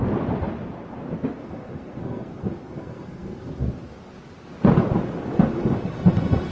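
Thunder-like rumbling over a rain-like hiss, which gets louder about four and a half seconds in.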